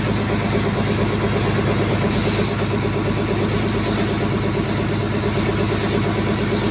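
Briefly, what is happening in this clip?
A boat's engine running steadily at constant speed, heard from on board, a low even drone with no change in pitch.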